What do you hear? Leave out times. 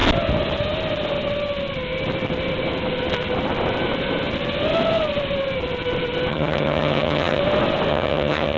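Small FPV quadcopter's electric motors whining with a steady tone whose pitch drifts slightly up and down with throttle, over a constant hiss.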